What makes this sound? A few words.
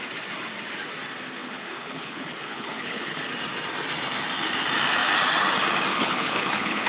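model train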